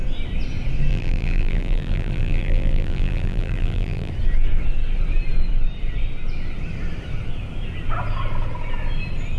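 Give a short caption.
Wild turkey gobbling several times, short rattling calls spaced through the stretch, with songbirds chirping throughout. A low steady rumble sits under the calls.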